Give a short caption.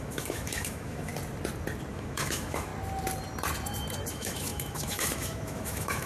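Sharp pops of pickleball paddles hitting the plastic ball, scattered at irregular intervals over a steady low background rumble.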